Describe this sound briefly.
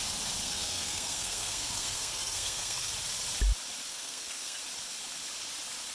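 Small waterfall spilling in thin streams down stepped rock ledges: a steady hiss of falling and splashing water.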